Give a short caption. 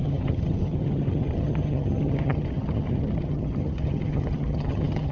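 Wind rumbling over a helmet-mounted camera's microphone while riding a mountain bike along a dirt trail, rising and falling with speed. Scattered small clicks and rattles come from the bike and tyres on the rough ground.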